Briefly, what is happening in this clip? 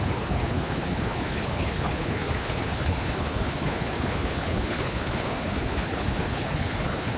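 Barron Falls in full flood: the steady, loud rush of a large volume of water pouring down the rock face into the gorge.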